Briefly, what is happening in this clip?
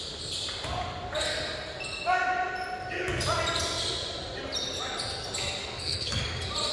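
A basketball bouncing on a hardwood gym floor in irregular thuds.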